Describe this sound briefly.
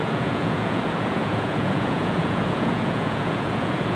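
A steady, even hiss of background noise with no distinct events.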